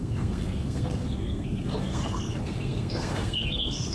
Saint-Pierre-de-Curtille, France - Rivage
Sur le rivage de la côte sauvage du lac du Bourget, fauvette, rouge-gorge, bateaux, bruits de circulation sur la rive Est, trains....